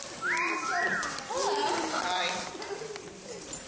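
Indistinct voices of a theatre audience talking among themselves, with a couple of high rising-and-falling voice calls about half a second and a second in, and scattered small knocks.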